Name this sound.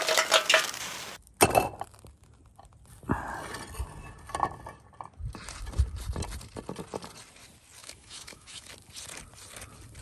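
sizzling batter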